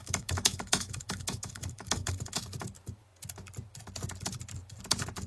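Typing on a computer keyboard: a quick run of key clicks, a short pause a little over two and a half seconds in, then more typing.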